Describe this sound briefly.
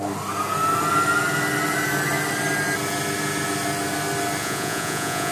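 Silvercrest Monsieur Cuisine Connect food processor's motor running its blade at speed 5 to mix cake batter: a short click.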